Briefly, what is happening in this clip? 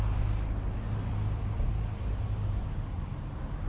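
Road traffic on a town street: motor vehicles driving past.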